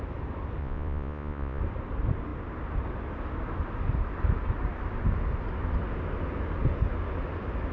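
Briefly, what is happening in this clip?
Wind gusting on the microphone, low and uneven, over a steady distant hum of city traffic.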